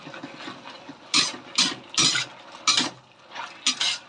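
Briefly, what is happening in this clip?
Metal spatula stirring and scraping in a stainless steel wok.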